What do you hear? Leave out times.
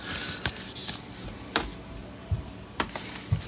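Cardboard CD sleeves being handled and shuffled: a handful of soft, irregular taps and scrapes of card against card and fingers.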